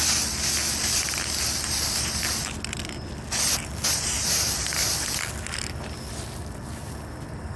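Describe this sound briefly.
Krylon aerosol spray paint can shaken.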